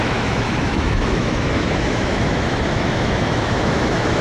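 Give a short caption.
Small Lake Michigan waves washing and breaking on a sandy shore: a steady rushing that swells and eases.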